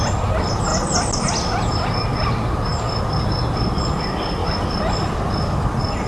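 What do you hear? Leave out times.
Insects trilling steadily in a quick even pulse.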